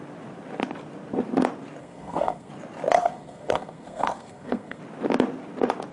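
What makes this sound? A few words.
chewing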